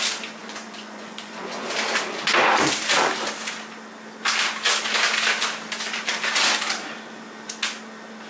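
Scattered kitchen handling noises, with rustling, light knocks and a short click about seven and a half seconds in, over the steady hum of a refrigerator.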